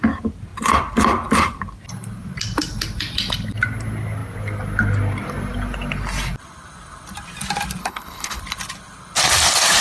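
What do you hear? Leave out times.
A chef's knife slicing onion and ginger on a cutting board: runs of quick chops striking the board, with short pauses between runs.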